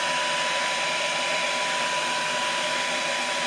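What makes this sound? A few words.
hair dryer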